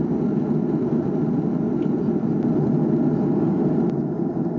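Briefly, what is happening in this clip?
Airbus A300-600R cabin noise in flight: a steady low roar of the engines and rushing air, heard inside the cabin.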